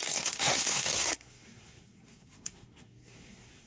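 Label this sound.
food wrapper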